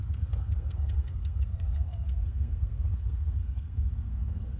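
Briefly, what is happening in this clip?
Outdoor ambience with a steady low rumble, like wind on the microphone.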